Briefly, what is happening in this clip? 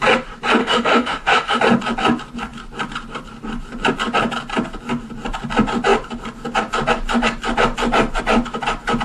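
Wooden scratch stylus scraping the black coating off a scratch-art card in rapid short back-and-forth strokes.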